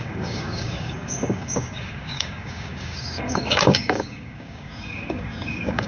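Small metal clicks as the chainsaw's bar nuts are spun off by hand, then a louder clatter of knocks about three and a half seconds in as the plastic clutch cover is worked loose from the bar studs.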